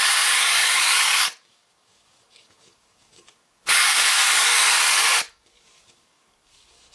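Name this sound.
steam cleaner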